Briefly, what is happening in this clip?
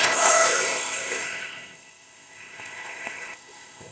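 Electric log splitter's motor running with a steady whine as the ram presses a shoe into the splitting wedge.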